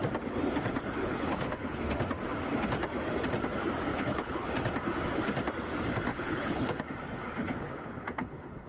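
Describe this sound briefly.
Bure Valley Railway No. 9 Mark Timothy, a 15-inch gauge steam locomotive, passing close with its train of coaches.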